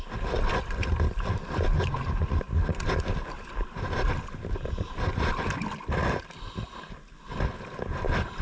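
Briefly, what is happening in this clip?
Sea water sloshing and slapping against the hull of a small outrigger boat while a conventional jigging reel is cranked in. Frequent knocks of handling noise sound close to the microphone, and a faint steady hum sits underneath.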